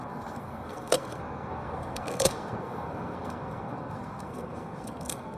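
Wüsthof poultry shears snipping along the backbone of a raw turkey. Two sharp snips stand out, about a second in and about two and a half seconds in, with a few fainter clicks between and after, over a steady background hiss.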